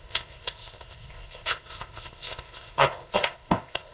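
A deck of oracle cards being shuffled by hand: a run of short papery snaps and slaps that comes thicker and louder near the end.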